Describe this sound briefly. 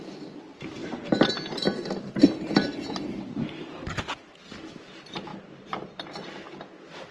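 Irregular metallic clinks, knocks and rubbing as a new deck belt is worked by hand around the steel pulleys of a zero-turn mower deck.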